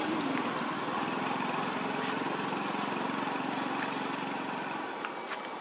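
Steady outdoor background noise with a low engine-like hum that fades after about five seconds, and a few faint clicks.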